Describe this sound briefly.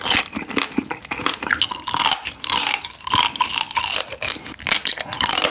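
Close-miked biting and chewing of soy-marinated raw crab (ganjang gejang) with rice: a dense run of sharp, wet crunches and clicks as the crab is bitten and chewed.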